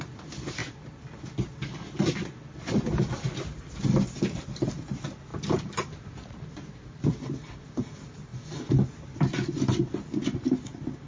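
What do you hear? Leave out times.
Kittens scrambling on and in cardboard boxes: scattered, irregular light taps, scratches and rustles of paws and claws on cardboard.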